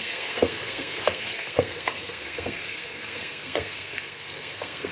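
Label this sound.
frying food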